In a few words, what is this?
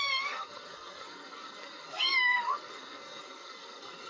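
cat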